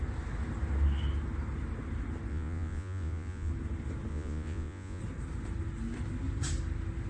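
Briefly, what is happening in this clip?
A moving road vehicle heard from inside.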